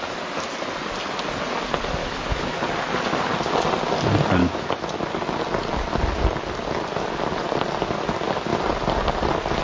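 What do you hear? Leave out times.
Heavy rain falling very hard, a dense, steady patter of drops.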